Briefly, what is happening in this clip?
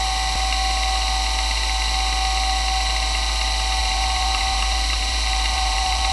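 Toshiba MK2024FC 2.5-inch glass-platter hard drive spinning at about 3,200 rpm and reading track after track in a linear read benchmark, giving a steady high whine over a low hum. The uploader says its spindle bearings are not the best.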